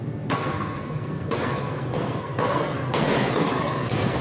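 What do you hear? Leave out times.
Badminton rackets striking the shuttlecock in a doubles rally.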